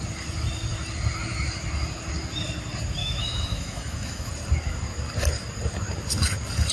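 Outdoor ambience under trees: a steady low rumble of wind on the microphone with a few faint high chirps, and several sharp clicks in the last two seconds.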